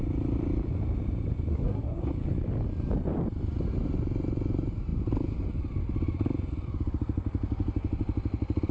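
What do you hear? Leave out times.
Motorcycle engine running at low speed with wind on the microphone, rising briefly a few times as the throttle is opened.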